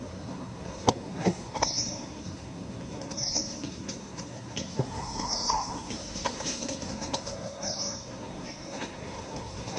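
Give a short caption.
A small bird chirping.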